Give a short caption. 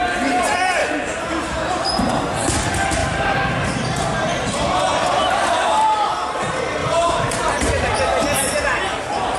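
Dodgeballs thudding at intervals as they bounce off the hardwood gym floor and players, over continuous shouting and calling out from the players, all echoing in a large gymnasium.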